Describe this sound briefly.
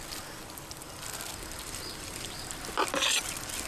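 A spoon scraping and knocking against a metal baking tray as meat sauce is spread over the lasagna layer.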